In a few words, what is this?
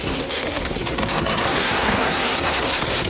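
wind noise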